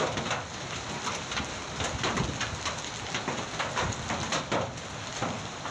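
Heavy hail falling on a paved road, a dense, irregular clatter of many small impacts.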